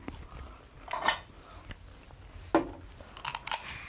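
Crunchy snacks being bitten and chewed: a few separate crisp crunches, then a quick run of sharp crackles near the end.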